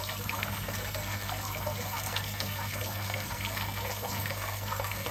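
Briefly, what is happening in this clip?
Steady trickle of many thin water streams falling from a 3D-printed top-feed watering ring onto expanded clay pebbles in a hydroponic grow bed.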